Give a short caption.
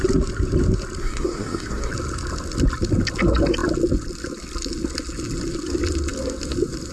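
Muffled underwater sound from a camera in a waterproof housing: gurgling, sloshing water over a low rumble, with many scattered clicks and knocks.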